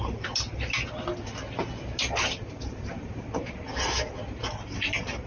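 Close-up eating sounds of cooked oysters being eaten by hand: short wet mouth smacks and slurps at irregular moments, with one longer slurp about three and a half seconds in, over a low steady hum.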